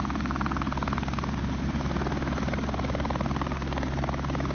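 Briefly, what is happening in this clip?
Light single-engine helicopter taking off.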